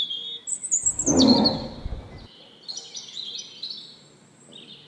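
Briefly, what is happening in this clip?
Small birds chirping and singing throughout.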